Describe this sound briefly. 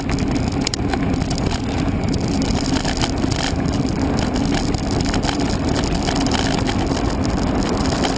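Mountain bike being ridden over an off-road trail: a steady, loud rush of wind and tyre noise, with frequent small rattles and knocks from the bike.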